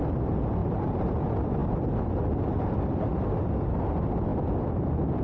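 Loud, steady wind rush on the microphone over the KTM Duke 390's single-cylinder engine and tyre noise, the bike cruising at a constant speed of about 65 km/h.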